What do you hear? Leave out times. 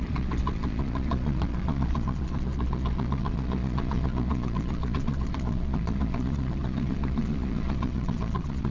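An excavator's diesel engine running steadily with a rapid, even pulse.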